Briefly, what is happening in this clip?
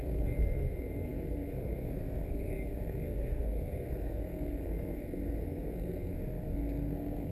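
Steady road and engine noise heard from inside a moving car's cabin, mostly low-pitched, with a faint engine hum coming and going.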